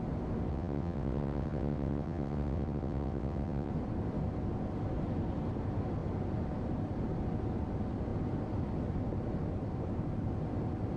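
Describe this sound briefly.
A truck's engine and tyres droning steadily while it cruises on the motorway, heard from inside the cab, with a thin steady whine running through it.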